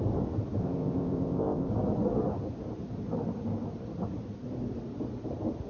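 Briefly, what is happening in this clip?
Rolling thunder.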